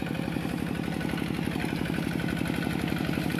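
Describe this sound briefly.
Kubota RT120 walking tractor's single-cylinder diesel engine running steadily as it pulls through deep paddy-field mud.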